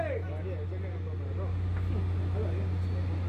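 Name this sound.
shout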